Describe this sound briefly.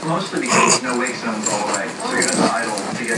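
Two small dogs play-wrestling.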